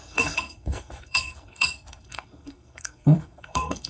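A metal utensil clinking against a glass bowl: several sharp clinks, three of them ringing briefly. Quiet chewing comes between the clinks.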